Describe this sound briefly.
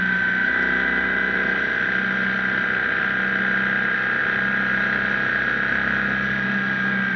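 BMW R1150GS motorcycle's flat-twin (boxer) engine running loudly at a steady cruising speed, with a strong steady high whine over the engine note.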